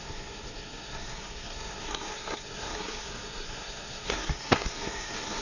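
Steady static hiss with scattered crackles and several sharp clicks and pops about four to five seconds in.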